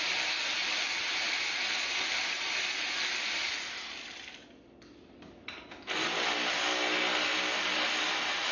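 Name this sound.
ratchet wrench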